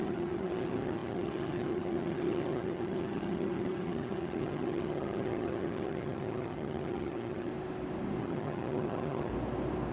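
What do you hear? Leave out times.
Inside a MAN Lions City city bus while it drives: the engine runs continuously, its note shifting now and then as the bus changes speed, under a steady hum and the rush of road noise.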